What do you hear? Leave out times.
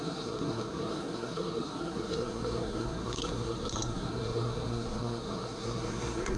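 ClimateMaster geothermal heat pump running with a steady hum and a constant tone, while a few light clicks and rattles come from the test meter and probe being handled.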